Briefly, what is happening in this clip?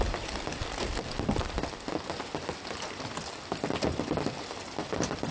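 Heavy rain falling, a dense patter of drops on a tarp overhead and on dry fallen leaves.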